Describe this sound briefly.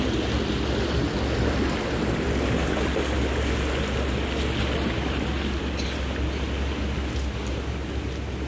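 A cruiser's MerCruiser 7.4 inboard engine running at idle speed, a steady low rumble, under a rushing hiss of water moving along the hull.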